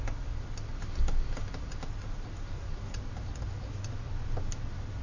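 Scattered, irregular clicks of a computer mouse and keyboard during photo editing, over a steady low hum.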